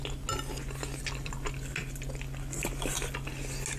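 Knife and fork clinking and scraping against a plate: several sharp clinks, the loudest about half a second in and just before the end, with soft chewing sounds between.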